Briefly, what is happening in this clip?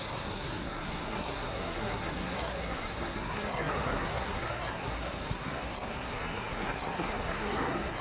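Ocean surf washing steadily onto a sandy beach, swelling and easing slowly.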